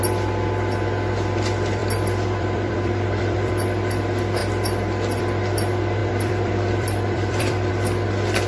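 A steady low hum fills the background, with faint, irregular light crinkles and ticks from a plastic sheet as hands press and pat a stuffed dough ball flat on it.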